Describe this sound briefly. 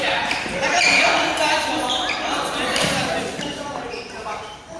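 Badminton rally in a large hall, with sharp racket strikes on a shuttlecock and players' footsteps on the court, the hall echoing. A few hits stand out loudly. Voices talk throughout.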